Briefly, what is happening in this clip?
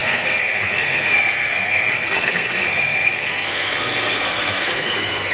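Borosil electric chopper's motor running steadily with a high whine, grinding raw chicken into a paste. Its pitch dips a little and rises again.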